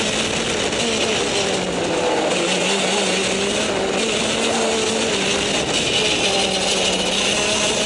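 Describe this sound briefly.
Racing go-kart engine heard from on board, running hard with its pitch rising and falling gently as the kart is driven through the bends, over a steady hiss.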